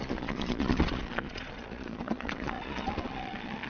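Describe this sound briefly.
Mountain bike descending a rough, rocky trail: the tyres roll and crunch over stones while the chain and frame rattle with a rapid, uneven clatter of knocks.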